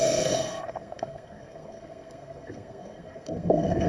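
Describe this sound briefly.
Scuba breathing through a regulator, heard underwater.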